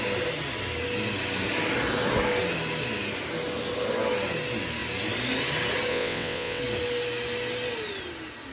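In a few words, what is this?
vacuum cleaner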